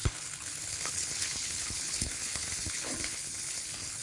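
Dried red chillies, onion, garlic and ginger sizzling in hot oil in a nonstick frying pan, with a steady hiss. A steel spatula stirring them scrapes and knocks against the pan several times.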